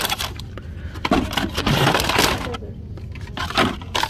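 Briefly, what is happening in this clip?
Blister-packed toy cars being rummaged through by hand in a box: plastic packaging clattering and rustling in an irregular run of clicks and knocks.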